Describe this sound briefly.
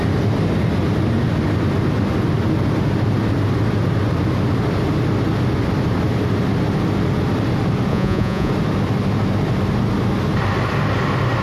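Large centrifugal fans of an industrial grain dryer running: a loud, steady rush of air over a low motor hum.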